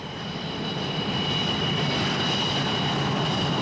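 Convair F-106 Delta Dart's J75 turbojet at takeoff power as the fighter lifts off. The sound builds over the first second or so, then holds as a steady rush with a high whine over it.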